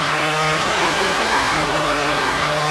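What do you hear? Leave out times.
Several endurance racing cars, LMP2 prototypes and GTE cars, running at full throttle one after another with hard cuts between them. Each engine note climbs through the revs and drops sharply at the gear shifts.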